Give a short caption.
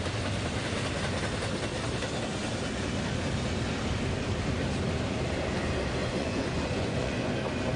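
Double-stack intermodal container train rolling past, its well cars making a steady wheel-and-rail noise with a few brief dips.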